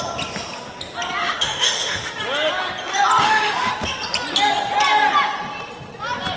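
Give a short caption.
A basketball being dribbled on a hardwood gym court, mixed with players' and coaches' voices calling out during live play.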